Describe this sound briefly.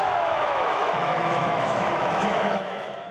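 Live arena sound of a basketball game.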